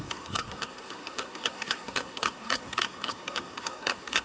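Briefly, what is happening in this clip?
Screwdriver tip scraping carbon deposits off the metal contact leaves of a car AC blower speed regulator: a quick, irregular run of small clicks and scratches. The carbon build-up on these contacts is what stops the blower fan from running.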